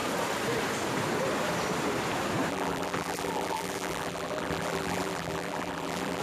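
Water splashing around legs wading through knee-deep sea water, over the distant chatter and shouts of swimmers and wind on the microphone. A short sharp sound a little over two and a half seconds in.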